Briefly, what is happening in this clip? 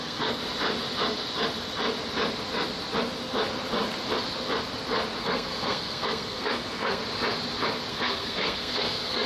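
BR Standard Class 4MT steam locomotive No 75078 working hard as it approaches.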